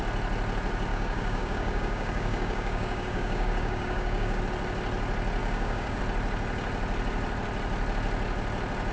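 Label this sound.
diesel engine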